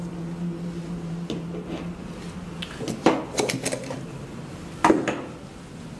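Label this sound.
tool handling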